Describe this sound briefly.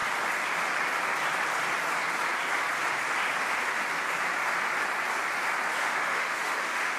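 Audience applauding.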